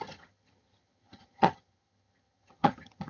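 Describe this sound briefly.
Toy tea-set cake stand pieces being handled and clicked together during assembly.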